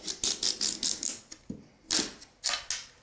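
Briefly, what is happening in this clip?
A length of bamboo cane being split in half by hand along its grain.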